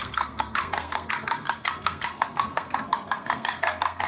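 Metal spoon beating a raw egg in a small ceramic bowl, clinking against the bowl's side in a fast, even rhythm of about seven strokes a second.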